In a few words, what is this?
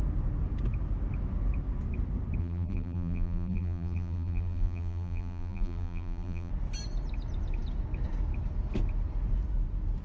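car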